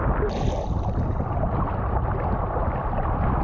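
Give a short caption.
Wind rumbling on the microphone over rushing water during a surf ride on a wave.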